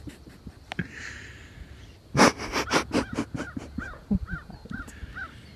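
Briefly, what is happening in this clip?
Animal calls.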